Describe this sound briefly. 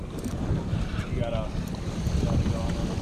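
Wind buffeting the microphone on a small boat at sea, a steady low rumble.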